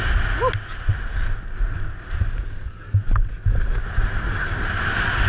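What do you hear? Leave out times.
Wind buffeting a GoPro's microphone while skiing downhill at speed, a heavy, fluttering low rumble, over a steady hiss of skis scraping across packed snow.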